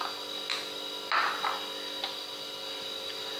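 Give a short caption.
Steel spoon clinking against the side of an aluminium saucepan while stirring powder into hot milk.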